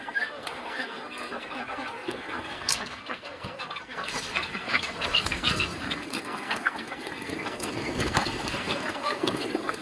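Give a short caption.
A flock of chickens clucking and calling together, many birds overlapping continuously, with scattered clicks and rattles.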